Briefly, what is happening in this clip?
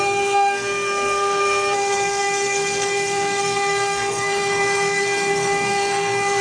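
Four-spindle CNC router with rotary axes running, its spindles giving a steady whine of several held tones as the bits cut workpieces turning in chucks.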